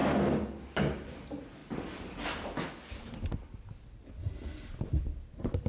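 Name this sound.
hammer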